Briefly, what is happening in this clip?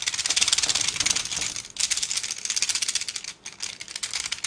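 Hanayama Cast Marble metal puzzle being twisted in the hands.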